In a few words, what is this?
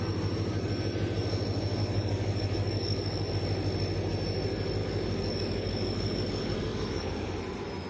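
diesel locomotive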